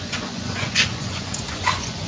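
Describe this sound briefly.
Footsteps of people walking along a hard alley path.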